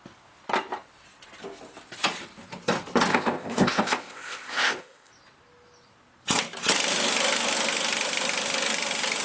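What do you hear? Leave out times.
Impact gun driving the pressure screw of a C-frame ball joint press, forcing the lower ball joint out of a Dana 30 steering knuckle. It goes in several short bursts.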